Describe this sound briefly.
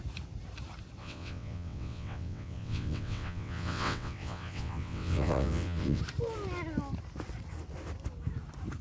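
A boxer puppy and an English Springer Spaniel puppy play-fighting on grass: scuffling over a low rumble.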